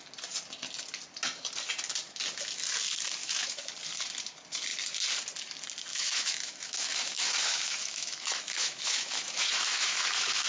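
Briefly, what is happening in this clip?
Clear plastic wrapping crinkling and crackling in irregular bursts as it is pulled off a picture frame.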